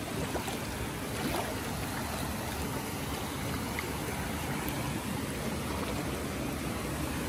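Shallow creek water running over rocks as a person wades through it: a steady rush of water.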